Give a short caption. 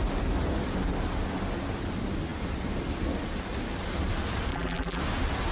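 Steady rain with thunder.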